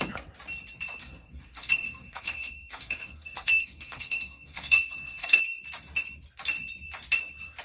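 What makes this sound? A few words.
metal clinking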